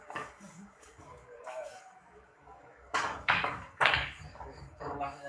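A shot on a pool table: three sharp clicks of cue and balls within about a second, the last the loudest.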